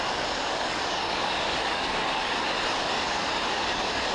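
Steady rush of a waterfall and the fast-flowing creek below it, an even noise with no distinct events.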